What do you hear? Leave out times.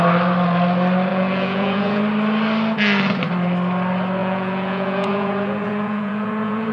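Rally car engine revving hard, its pitch rising and falling again and again with sharp drops at gear changes and lift-offs.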